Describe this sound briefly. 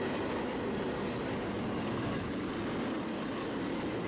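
CSX intermodal freight train of trailers and containers rolling past close by: a loud, steady rumble of wheels on rail, with clicks as the wheels cross the rail joints.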